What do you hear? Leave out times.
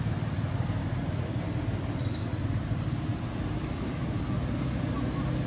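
Outdoor ambience.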